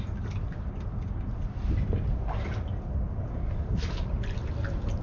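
Water splashing and dripping as a hooked fish is brought up to the surface beside a kayak, with a few short sharp splashes over a steady low rumble.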